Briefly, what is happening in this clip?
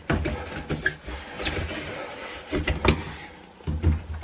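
Microfiber cloth scrubbing and wiping the rubber door gasket and plastic drum rim of a front-load washing machine: irregular rubbing strokes with a few soft knocks against the machine.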